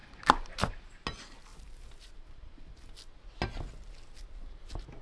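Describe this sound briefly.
Bell peppers being chopped on a wooden cutting board with a wavy crinkle-cut blade. The blade knocks on the board in runs of quick strokes, with short pauses between the runs.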